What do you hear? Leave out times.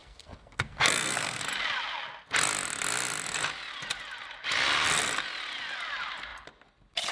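DeWalt SDS-plus rotary hammer in hammer-drill mode driving a long masonry bit into the concrete inside a partly cored hole, breaking up the core.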